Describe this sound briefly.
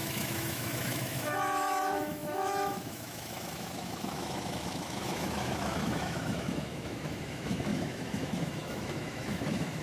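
Toy train running on its track: a steady motor drone.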